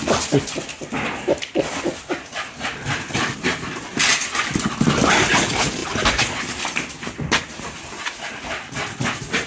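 Two black Patterdale terriers playing a chase game on stone paving: a run of short scuffles and clicks, with a few louder dog noises about three and a half and four and a half seconds in.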